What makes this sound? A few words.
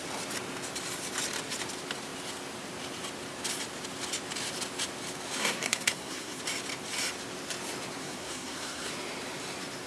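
paper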